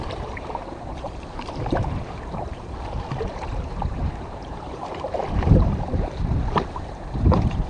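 Small wooden river boat underway: water washing along the hull and wind buffeting the microphone in a steady low rumble. Two louder low rumbles come about five and a half and seven seconds in.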